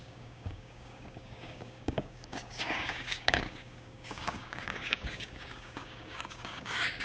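A hardcover picture book being handled and opened: the stiff cover swung open and then a page turned, with paper swishes and light clicks and taps. The louder swishes come about three seconds in and again about seven seconds in.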